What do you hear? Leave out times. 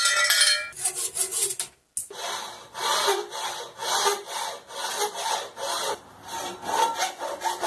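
Hand hacksaw with a coarse-toothed blade cutting aluminum in quick back-and-forth strokes.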